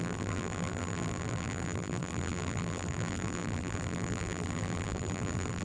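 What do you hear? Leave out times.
Passenger river-bus running under way: a steady, loud low engine rumble mixed with the rush of water along the hull, over a thin high whine.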